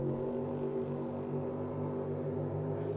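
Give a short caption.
Racing jet boat engines running hard at speed, with a steady engine note.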